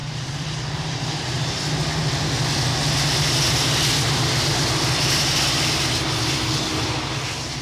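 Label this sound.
diesel locomotive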